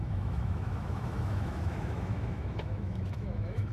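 Car engine running with a low, steady rumble, and the rush of a car going past about one to two seconds in.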